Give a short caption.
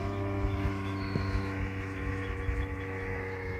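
Desert Aircraft DA-70 twin-cylinder two-stroke gas engine with a canister muffler, flying a 120-inch Turbo Bushmaster RC plane, droning steadily overhead.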